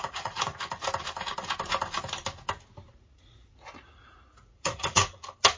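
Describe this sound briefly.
Rapid small metallic clicks and rattles of bolts, washers and a steel mounting plate being handled and screwed in by hand on an antenna panel.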